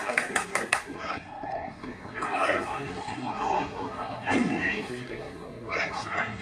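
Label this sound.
clapping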